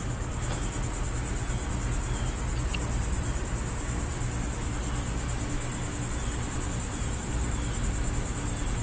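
Insects trilling steadily in a high, fast-pulsing drone over a low steady hum.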